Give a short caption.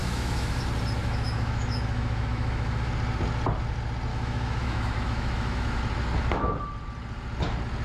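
Wood-Mizer LT15 Wide band sawmill's engine running steadily while the band blade saws through a log, with a loud cutting hiss over the engine.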